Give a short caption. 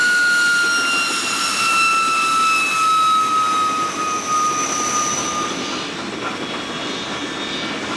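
Sound-fitted model of the GT3 gas turbine locomotive giving its turbine effect.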